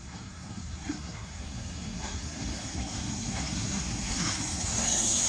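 LMS Black 5 steam locomotive 45305 and its train rolling up alongside the platform, the low rumble of wheels on rails growing louder as it nears. A hiss of steam rises over the last second or so.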